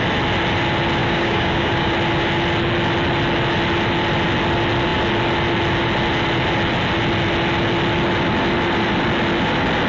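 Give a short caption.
Electric brushless motor and propeller of an XK DHC-2 A600 RC plane whining steadily in flight under loud wind rush, picked up by the onboard keychain camera.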